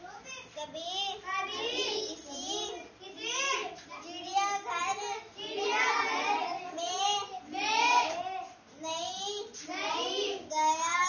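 A young girl singing solo, her high voice rising and falling through short phrases with brief pauses between them.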